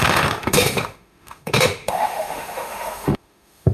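Ice cubes being twisted loose from an ice cube tray and clattering onto the counter and into a stainless steel shaker, in two loud bursts. The second burst trails into a lower rattle that cuts off suddenly about three-quarters of the way through.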